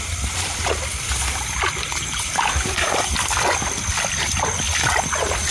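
Barefoot footsteps splashing through wet ground and shallow water while brushing through tall grass: an irregular run of short swishes and splashes, a few of them louder.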